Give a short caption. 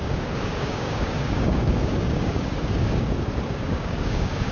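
Heavy ocean surf breaking over a rocky ledge, a steady rush of churning whitewater with a deep rumble underneath. Wind buffets the microphone.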